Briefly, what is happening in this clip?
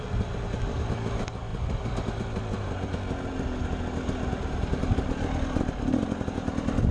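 Husqvarna TE250 dirt bike engine working at low speed up a rocky trail, its revs rising and falling with the throttle.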